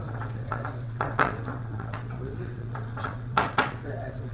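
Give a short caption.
A ceramic mortar and pestle and a spatula clinking and scraping as zinc and sulfur powders are mixed. The clinks are short and scattered.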